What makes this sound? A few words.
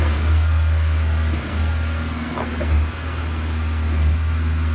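concrete pump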